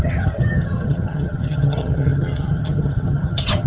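Nakamichi BX-100 cassette deck transport running in fast forward with no cassette loaded, a steady low motor hum. It keeps running without auto-stopping, its optical reel sensor newly replaced. A sharp click comes near the end.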